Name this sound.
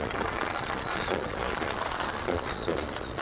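firecrackers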